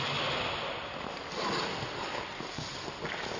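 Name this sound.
ice skates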